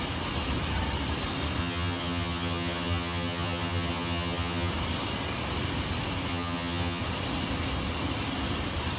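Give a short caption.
Steady, loud hiss of steam with the rumble of running machinery from a paddy parboiling cooker and its steam lines.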